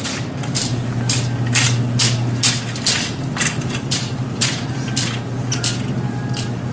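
A shopping cart pushed at walking pace across a tiled store floor, with sharp clicks about twice a second over a steady low hum.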